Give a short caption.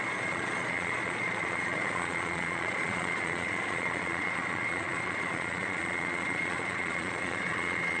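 Truck-mounted borewell drilling rig drilling, running with a loud, steady noise as compressed air blows rock dust and cuttings up out of the bore.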